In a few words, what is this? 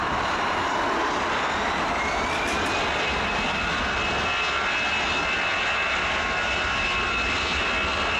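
airplane engine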